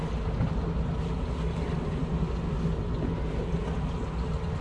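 Twin outboard motors running with a steady low drone, over the wash of wind and water.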